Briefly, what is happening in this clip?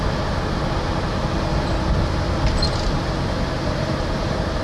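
Steady in-cabin road noise of a car driving, a low rumble of engine and tyres.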